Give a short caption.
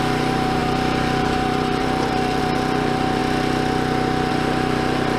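Ruggedmade 322 log splitter's small gasoline engine running steadily under load, driving its hydraulic pump while the ram splits a log; the engine note shifts a few times as the load changes.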